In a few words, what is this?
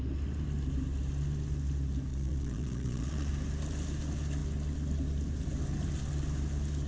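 boat motor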